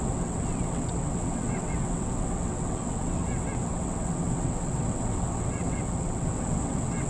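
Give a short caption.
Steady, high-pitched drone of insects singing in the trees, over quiet outdoor background noise.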